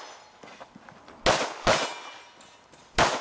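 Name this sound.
pistol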